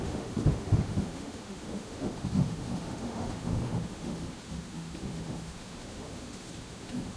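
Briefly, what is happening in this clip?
Steady rain falling with thunder rumbling low throughout.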